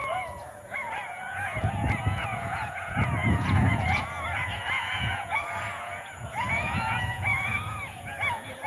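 A flock of birds calling together: many overlapping short calls that rise and fall in pitch, thinning out near the end. A low rumble comes and goes about one and a half to three and a half seconds in.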